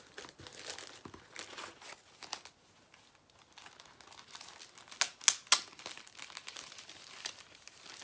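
Paper and plastic packaging of a jewelry subscription box crinkling and rustling as it is handled, in irregular crackles with a few sharper, louder ones about five and a half seconds in.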